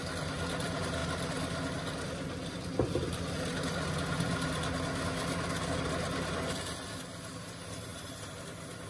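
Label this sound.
sawmill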